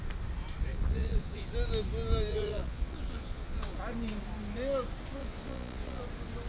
Nanya Park, North District, Hsinchu City - in the Park
A group of old people playing chess, wind, fighter, traffic sound, birds sound, Binaural recordings, Sony PCM D100+ Soundman OKM II
North District, Hsinchu City, Taiwan